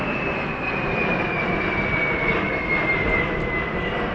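Airbus A321neo's turbofan engines passing overhead in a flying display: a steady jet rumble with a high fan whine that slowly falls in pitch.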